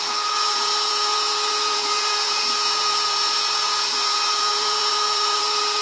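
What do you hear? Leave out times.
Shapeoko 3 CNC router carving wood: its DeWalt compact router spindle runs at speed with a steady high whine, while the gantry's stepper motors hum in short stop-start moves.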